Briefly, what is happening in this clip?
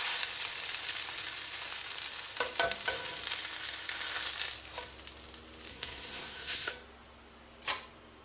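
Fenugreek dosa sizzling in oil on a hot nonstick skillet, with sharp scrapes and taps of a spatula as it is lifted off.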